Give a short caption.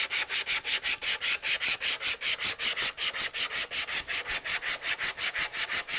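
A strip of 80-grit sandpaper drawn quickly back and forth around the back of a wooden guitar neck, smoothing the carved neck contour.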